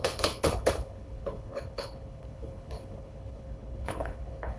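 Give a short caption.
Stainless mesh sieve tapping and clinking against a metal pot while cooked tapioca pearls are drained of their starchy water.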